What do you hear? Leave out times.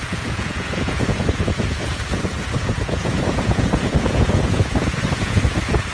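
Wind buffeting the microphone: a loud, irregular low rumble full of rapid uneven thumps, with a steady hiss above it.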